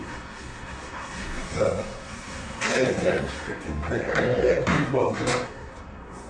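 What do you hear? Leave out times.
Paint roller on a pressure-roller hose rubbing primer onto a drywall wall in repeated strokes, with scattered clicks and a steady low hum underneath.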